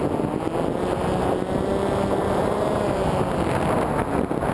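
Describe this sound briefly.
Motor and propeller of an FPV flying wing heard from the onboard camera in flight.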